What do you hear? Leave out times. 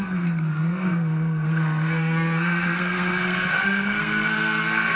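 Ford Puma race car's engine heard from inside the stripped, roll-caged cockpit, running hard under acceleration.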